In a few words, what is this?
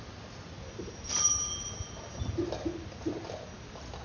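bell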